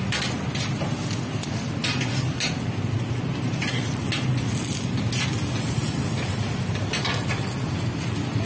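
Metal knife clicking and scraping on a flat iron griddle in irregular strokes as an egg-wrapped shami roll is cut, over a steady low hum.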